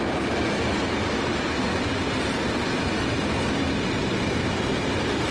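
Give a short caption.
Long freight train of pocket wagons carrying semi-trailers passing close by at speed: a loud, steady rolling noise of steel wheels on the rails.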